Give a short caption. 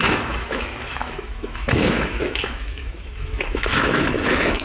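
Flock of white domestic geese honking. A few sharp thuds stand out.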